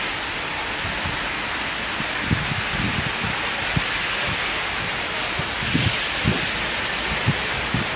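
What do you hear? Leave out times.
Steady hiss of outdoor ambience.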